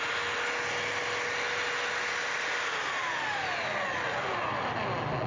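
Stanley SB90 900 W belt sander running free at its top speed setting (speed 6), a steady motor whine over the whir of the belt. About halfway through, its pitch begins to fall gradually.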